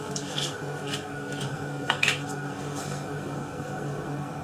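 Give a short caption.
Steady hum of a running kitchen appliance.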